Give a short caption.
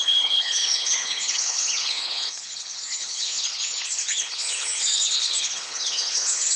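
Small wild birds singing and calling over one another, high chirps and rapid trills coming in bursts over a faint outdoor hiss.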